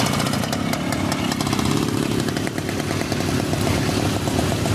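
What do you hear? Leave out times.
Motorcycle engines running, led by a small classic single-cylinder bike firing in rapid pulses at idle with occasional blips of throttle.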